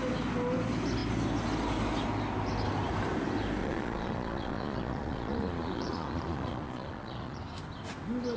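Outdoor street-and-park background: a steady hum of noise with small birds chirping and pigeons cooing briefly near the start and again near the end.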